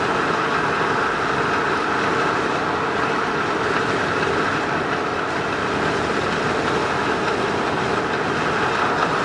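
Steady road and engine noise inside a vehicle's cab while cruising at highway speed, tyres rolling on patched asphalt.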